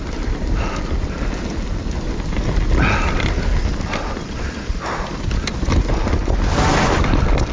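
Wind buffeting the microphone over the rumble and rattle of a mountain bike rolling fast down a rocky dirt trail, with a brief louder rush of noise about three-quarters of the way through.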